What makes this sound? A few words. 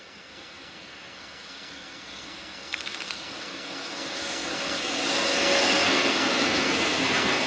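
freight train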